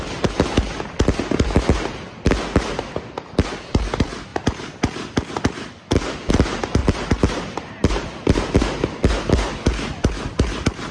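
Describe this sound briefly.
Neo 200-shot firework cake firing in rapid succession.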